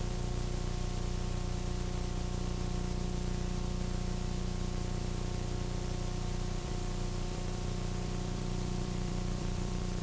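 Steady hiss with a low mains hum and no other sound: the background noise of a video dubbed through several generations of VHS tape.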